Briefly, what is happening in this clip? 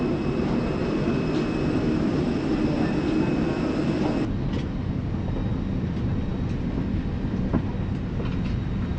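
Steady low rumble and hiss of a parked Airbus A319 at the gate, heard from the boarding bridge and cabin, with scattered light clicks and knocks.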